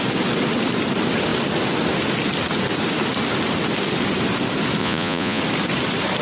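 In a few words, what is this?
rain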